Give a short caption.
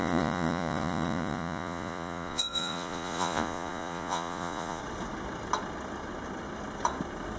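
Two Stadler Regio-Shuttle RS1 diesel railcars coupled together passing close by.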